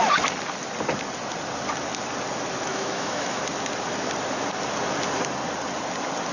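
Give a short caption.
A soft, steady hiss of freezing rain and sleet falling.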